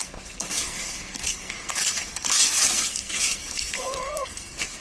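Lohmann Brown hens foraging under leaves, with scattered rustling and pecking clicks in the soil and foliage. About four seconds in, one hen gives a single short, wavering call.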